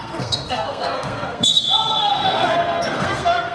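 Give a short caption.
Live basketball game in a gymnasium hall: a ball bouncing on the hardwood among players' shouts.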